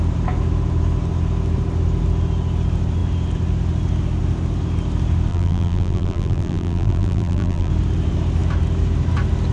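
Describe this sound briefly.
Steady low rumble.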